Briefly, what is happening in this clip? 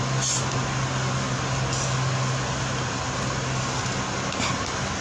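Steady hiss and low hum of room noise, broken by two short, sharp breath sounds.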